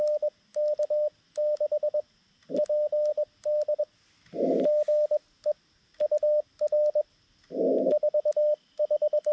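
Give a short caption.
Xiegu G90 transceiver's CW sidetone.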